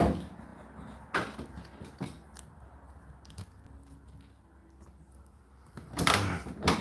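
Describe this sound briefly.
Plastic knocks and clicks from an Indesit IDC8T3 condenser tumble dryer being handled.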